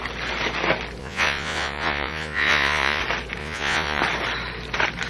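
Plastic bubble wrap crinkling and crackling as bubble-wrapped bottles are lifted out of a box and set down on a table, with a steady rustle and many small clicks.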